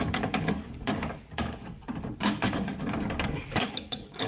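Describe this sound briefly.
Ratcheting wrench clicking in quick runs of strokes as it turns the bolt of a rivet nut installation tool, drawing up and crushing the back of the steel rivet nut so it mushrooms out.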